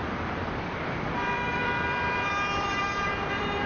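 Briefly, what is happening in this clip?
Bombardier R62A subway train approaching an elevated station: a short horn blast.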